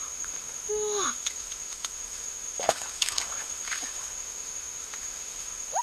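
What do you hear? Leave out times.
Hand splashing and dabbling in shallow stream water, in short separate splashes. A few short pitched calls that bend up and down come through.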